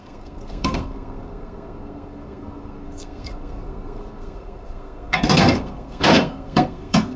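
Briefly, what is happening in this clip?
Kitchen work.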